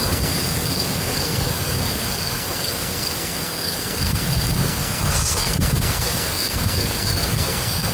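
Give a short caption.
Night insects chirping in a steady, evenly pulsing high trill, over low rumbling.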